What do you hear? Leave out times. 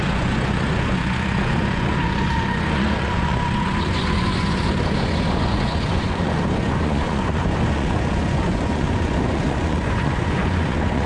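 Go-kart engine running steadily under load during a race.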